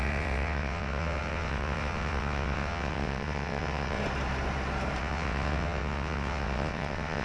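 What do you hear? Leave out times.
Case IH Maxxum 5140 tractor's six-cylinder turbo diesel running as it drives, heard close to its upright exhaust stack.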